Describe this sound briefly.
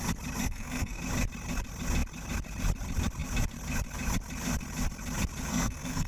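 A fishing boat's inboard engine idling steadily, a fast, even low thudding that doesn't change.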